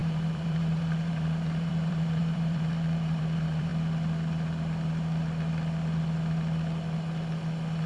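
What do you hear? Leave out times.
Single-engine light aircraft's piston engine and propeller in cruise flight, heard inside the cockpit as a steady, loud drone with a strong low hum.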